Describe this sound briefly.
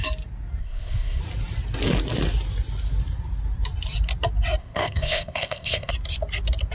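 A spoon stirring coffee in a camping mug.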